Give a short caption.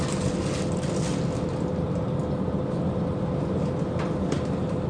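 Inside a KiHa 40 diesel railcar rolling slowly into a station: a steady rumble of the diesel engine and running gear with a constant hum.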